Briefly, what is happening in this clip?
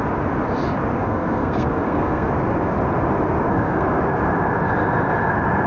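The four smoky JT3D/TF33 low-bypass turbofans of an E-8 Joint STARS (Boeing 707 airframe) jet rumbling steadily as it flies in low.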